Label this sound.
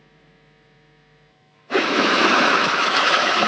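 ocean waves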